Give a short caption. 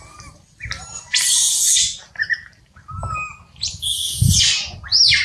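Baby macaque crying.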